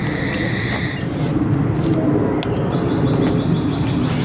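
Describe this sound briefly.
Birds calling over a steady low background rumble.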